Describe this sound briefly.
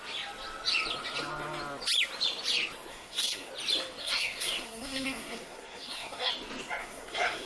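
Farmyard ambience: many small birds chirping throughout.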